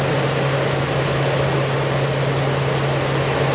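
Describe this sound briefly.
Twin turboprop engines of a Short C-23B Sherpa droning steadily in cruise, heard from inside the aircraft, with a strong low propeller hum under a dense rushing hiss.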